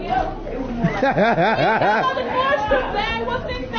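Indistinct chatter of several voices in a room, with a quick run of voiced syllables a little over a second in. No other sound stands out.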